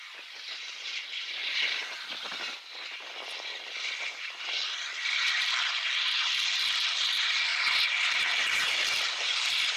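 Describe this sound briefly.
A Class 52 'Western' diesel-hydraulic locomotive, with twin Maybach engines, approaching under power.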